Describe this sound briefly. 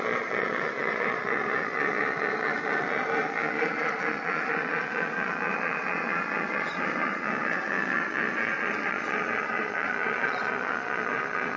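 O gauge model trains running on the layout's track, a steady mechanical running noise that holds throughout.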